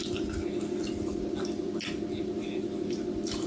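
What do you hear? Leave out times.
A person eating chicken and samosa by hand: wet chewing with short clicky, squishy mouth and finger sounds coming irregularly, over a steady low hum.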